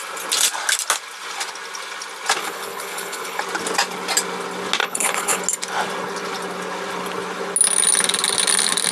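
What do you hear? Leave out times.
Sharp clinks and taps of glass and metal: a cut-glass tumbler, a glass jar with a metal screw lid and a metal straw handled on a wooden counter while a powdered green drink is mixed.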